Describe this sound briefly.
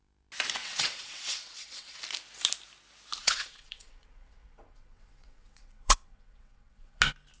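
A sharp click.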